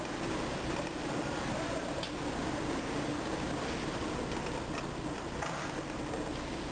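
A monoblock lubricant-bottle filling line and its conveyor running, giving a loud, steady mechanical noise, with a few sharp clicks.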